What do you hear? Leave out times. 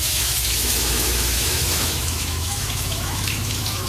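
Steady rush of water from an open garden hose, run without a nozzle, pouring onto a ceramic-coated car hood and running off the paint in sheets.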